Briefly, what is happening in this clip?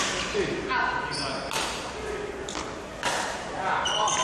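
Badminton rally sounds on an indoor court.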